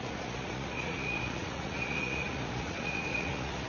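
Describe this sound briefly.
Diesel engine of a fire apparatus running steadily with a low rumble.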